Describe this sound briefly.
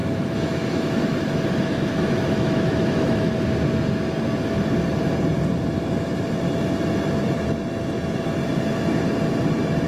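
Steady cabin noise inside an Embraer ERJ 145 in flight on approach: a loud, even rush of air mixed with the hum and whine of its rear-mounted Rolls-Royce AE 3007 turbofans.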